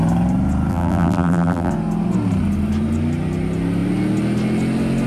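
Two Jeeps' swapped-in 6.0 and 6.2 litre engines revving hard under load while pulling against each other on a tow strap. The pitch climbs, drops about two and a half seconds in, climbs again and falls off near the end, with tyres spinning in snow.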